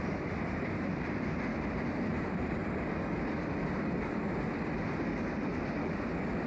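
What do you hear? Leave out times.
A long train of coal hopper wagons rolling past close by: a steady, loud rumble of wheels on the rails that keeps on without a break.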